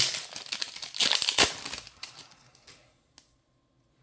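A Magic: The Gathering booster pack's foil wrapper being torn open and crinkled by hand, loudest about a second in, the crinkling dying away by about three seconds, followed by one small click near the end.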